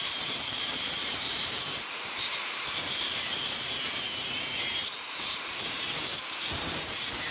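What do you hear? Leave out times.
Angle grinder with a thin cut-off wheel cutting through tacked-together sheet steel, a loud, continuous high-pitched grinding with several brief dips in level.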